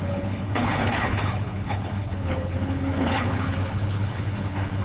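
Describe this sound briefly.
Cat 5080 demolition excavator's engine running steadily while its demolition grab crunches and tears through the concrete and steel of the building.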